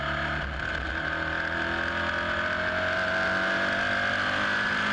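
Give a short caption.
Onboard sound of a Sports 2000 racing car's engine, first held at high revs on a straight with strong wind rush.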